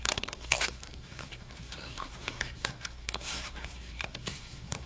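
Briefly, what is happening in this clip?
Vinyl electrical tape being pulled off the roll and wrapped around a cable connector: irregular crinkling, tearing and scraping of tape and fingers, over a steady low hum.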